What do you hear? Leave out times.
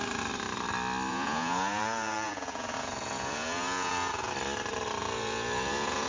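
Dirt bike engine revving hard in repeated surges, its pitch climbing and dropping several times as it labours under load up a steep, rutted dirt climb.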